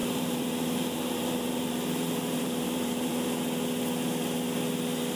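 Cessna's piston engine and propeller heard from inside the cabin, running with a steady, unchanging drone.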